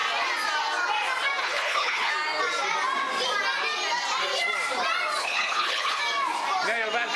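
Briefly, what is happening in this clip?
Many young children's voices at once, chattering and calling out.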